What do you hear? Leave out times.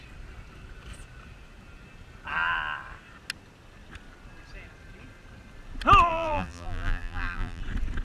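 A few short shouted exclamations.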